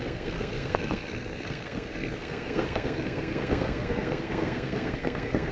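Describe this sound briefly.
Mountain bike ridden along a rough trail.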